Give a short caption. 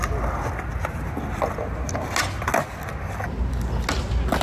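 Skateboard rolling on concrete: a steady low rumble from the wheels, with sharp clacks of the board's tail and wheels hitting the ground at several points.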